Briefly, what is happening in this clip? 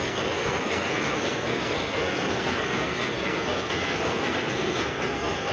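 New York City Subway R188 train on an elevated steel track.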